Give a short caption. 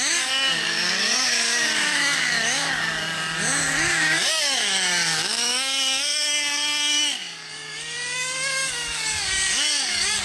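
Small engines of radio-controlled model cars running laps, revving up and down over and over, with the pitch rising and falling and at times holding a steady lower note.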